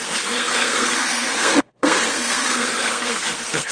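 A TV news clip's audio played backwards: garbled, unintelligible reversed speech under a loud hiss. It comes in two stretches, the second mirroring the first, with a short break just before halfway.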